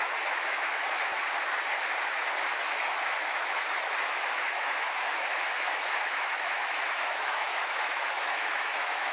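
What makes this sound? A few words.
river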